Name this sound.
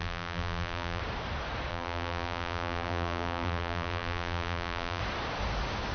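surf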